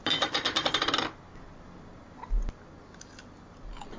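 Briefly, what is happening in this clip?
Metal lid being twisted open on a glass jar of gherkins: two sharp clicks.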